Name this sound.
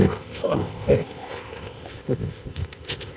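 kayak deck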